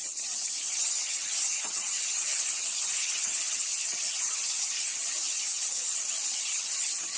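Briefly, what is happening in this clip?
Chopped tomato sizzling in hot oil with whole spices in a metal kadai: a steady, even frying hiss.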